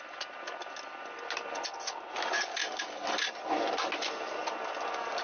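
Scattered light clicks and taps of small plastic and metal parts, bunched between about one and four seconds in, as ignition coil packs are fitted onto an engine's valve cover.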